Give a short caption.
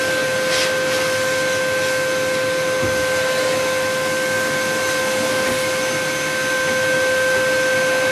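Vacuum cleaner running steadily.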